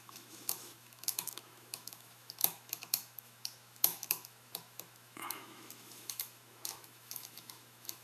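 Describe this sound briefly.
A lock pick scraping and clicking inside the brass pin-tumbler cylinder of a Zeiss-Ikon cabinet lock as it is picked: many small, irregular metallic clicks, some louder than others, over a steady low hum.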